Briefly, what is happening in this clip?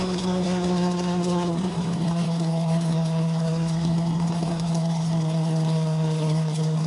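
Motorcycle engine running steadily while riding.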